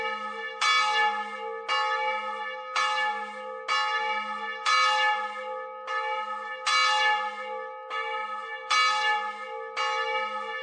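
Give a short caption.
A historic bronze church bell swinging and rung by its clapper, striking in a steady, regular rhythm. Its low hum carries on between the strokes.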